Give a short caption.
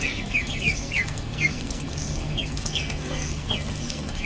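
A group of ducklings peeping: rapid runs of short, high peeps, each falling in pitch, repeated throughout.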